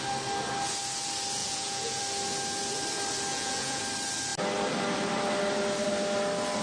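CNC wood router spindle running with a steady whine while milling a wooden mould, with a hiss that strengthens about half a second in. A little past halfway the sound changes abruptly to a louder machine noise with more whining tones.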